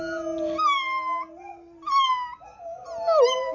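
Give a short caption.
Chinese Crested Powderpuff puppy howling, still learning how, along with a dog's howls played from a laptop. Long howls that slide down in pitch, at times two voices overlapping, with short breaks between.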